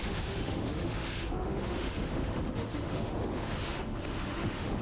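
Wind buffeting the camera's microphone during a ski run: a loud, steady rush.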